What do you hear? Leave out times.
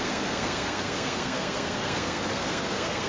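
Trümmelbach Falls, a waterfall plunging through a rock cave, making a loud, steady rush of falling water.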